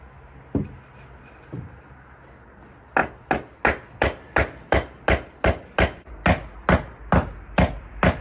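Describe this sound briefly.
A hammer striking the wooden boards of a raised garden bed: one lone knock.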